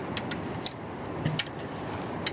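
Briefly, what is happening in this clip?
Wooden poles and sticks knocking and clicking as they are handled.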